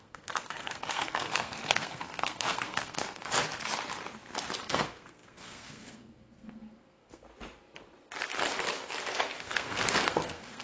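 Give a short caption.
Thin plastic packaging and plastic bags crinkling and rustling as they are handled and a plastic sleeve is cut open with scissors.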